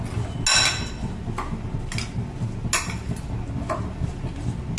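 Metal spoon clinking against a glass bowl while stirring chopped vegetables with salt and chaat masala: a string of separate clicks, the sharpest about half a second in.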